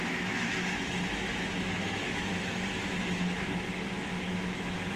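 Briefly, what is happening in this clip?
Industrial mixing tank's electric agitator running, its motor giving a steady hum while the frame-and-paddle stirrer churns liquid in the tank.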